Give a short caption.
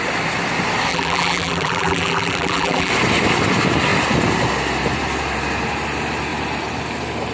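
Heavy diesel lorries, one a Tata, driving past on a highway one after another.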